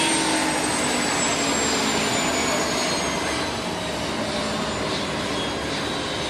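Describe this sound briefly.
Crashed helicopter's turbine engine winding down: a whine with several overtones that slides slowly lower in pitch and fades, over a steady rushing hiss.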